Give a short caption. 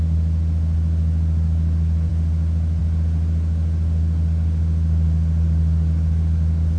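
Steady low drone of a Chrysler flathead six engine running an air compressor under constant load, holding an even speed while it supplies air for sandblasting.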